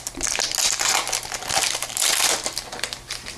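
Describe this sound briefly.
Plastic wrapper of a 2006 Topps Opening Day baseball card pack crinkling as it is torn open and worked off the cards.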